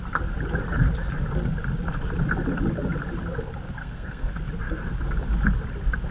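A canoe being paddled on calm water: the paddle blade dips and pulls through the water, with drips and trickling along the hull, over a low steady rumble.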